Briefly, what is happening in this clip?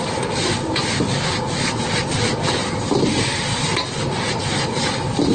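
Metal ladle and spatula scraping and tossing noodles in a steel wok over a gas flame, in rapid continuous strokes with some sizzling. A handful of louder knocks stand out where the ladle strikes the wok.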